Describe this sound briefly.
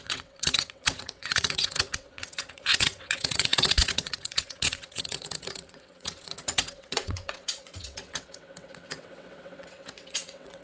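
Small twin-shaft shredder cracking and crunching a hard plastic toy truck, sharp snaps coming in dense runs over the steady hum of its gear motor.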